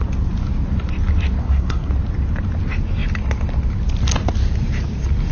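Cats crunching dry kibble from a shared bowl: many quick, irregular crunches over a steady low rumble.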